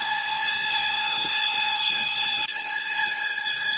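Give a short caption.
Makita trim router running at full speed and cutting the edge of an epoxy tabletop: a steady high-pitched motor whine over the hiss of the cut, its pitch rising and falling slightly a few times.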